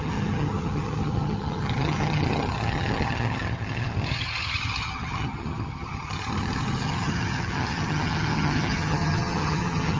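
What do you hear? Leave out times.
Two tractor diesel engines, a Swaraj 855 and a New Holland 3630, running hard under full load in a tug-of-war pull.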